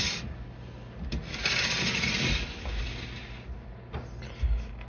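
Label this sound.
sliding glass door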